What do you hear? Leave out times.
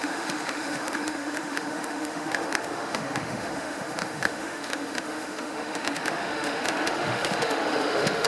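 Garden railway train running along its track, picked up close from a camera riding on one of the wagons: a steady running noise from the wheels and running gear, with frequent sharp clicks and rattles throughout.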